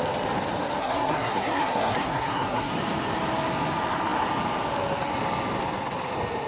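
Kaabo Wolf King GT dual-motor electric scooter riding at speed: a steady rushing noise with a faint motor whine that slowly glides down in pitch in the second half.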